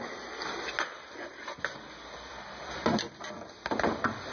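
Several sharp plastic clicks and snaps at uneven intervals, with a small cluster about three seconds in: plastic push-pin retainers being pressed home into the truck's lower splash shield.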